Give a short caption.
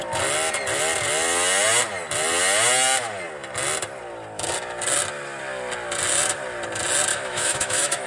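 A 600 two-stroke snowmobile engine running hard and unevenly, its pitch rising and falling as it revs, with many brief drop-outs while the sled pours smoke.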